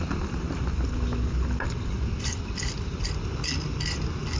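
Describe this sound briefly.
Ice clinking in a cup of iced coffee as it is stirred with a straw.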